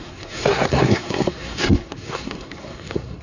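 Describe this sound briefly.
Footsteps through tall dry grass, the stems brushing and crackling.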